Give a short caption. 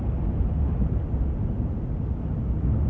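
A steady low rumble with no clear pitch, swelling and easing slightly.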